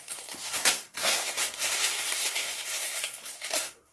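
Paper wrapper crinkling and crackling as it is torn open and peeled by hand from a takeaway gimbap roll, with a short pause about a second in.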